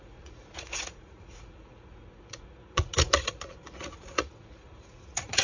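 Sharp plastic clicks and snaps, a cluster about three seconds in and a few more near the end: the clipped-on plastic back cover of a ZTE MC801A 5G router being pried loose with a plastic pry tool.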